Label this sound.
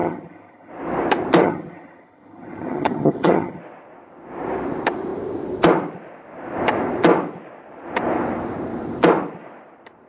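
rifle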